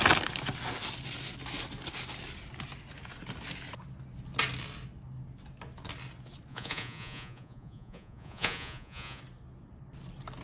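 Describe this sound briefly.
Crinkling plastic packaging and rustling as small packaged items are handled and set down on a desk.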